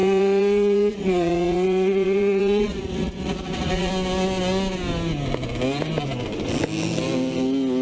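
Dirt bike engine running hard at high, steady revs. There is a brief dip about a second in, then the revs fall and waver past the middle before picking back up near the end.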